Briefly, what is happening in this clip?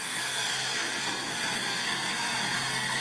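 ATR 72 twin turboprop engines running at taxi power as the airliner taxis past: a steady propeller drone with a high turbine whine on top.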